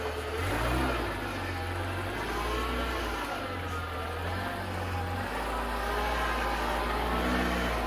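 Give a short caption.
Lifted Toyota pickup's engine working at low speed as the truck crawls over boulders, the revs rising and falling several times.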